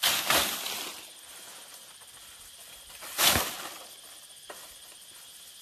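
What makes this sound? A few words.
knocks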